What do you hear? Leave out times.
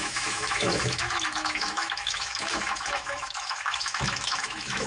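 Eggs frying in hot oil in a pan.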